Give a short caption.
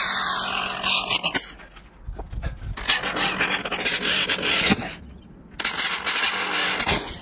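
A drill bit grinding slowly into the van's sheet-metal window frame, in three stretches with short pauses between, as pilot holes are drilled.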